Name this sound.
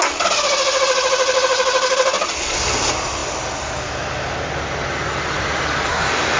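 car engine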